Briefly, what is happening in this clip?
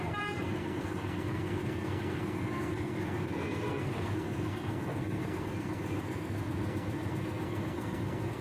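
Diesel engine of a Someca combine harvester running steadily.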